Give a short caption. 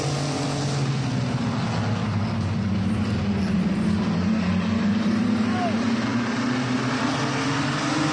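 A pack of mini-truck race engines running laps of the oval, their pitch rising and falling through the turns.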